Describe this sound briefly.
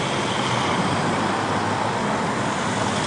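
City street traffic: vehicle engines and tyre noise over a steady road hiss. The engine notes rise and fall as vehicles pass, and there are a few faint clicks.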